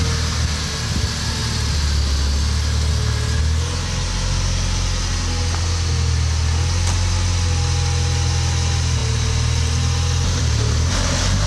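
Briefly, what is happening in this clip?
Polish Żuk van's swapped-in ZMZ-405 fuel-injected four-cylinder petrol engine running steadily as the van drives slowly by at low speed.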